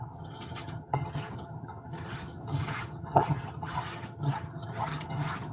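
Soft, irregular squelching and patting of a bare hand kneading raw ground-beef and rice stuffing in a bowl, with one sharper knock about three and a half seconds in.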